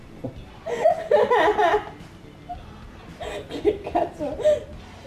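People laughing in two bouts, one about a second in and another around the middle, with quiet in between.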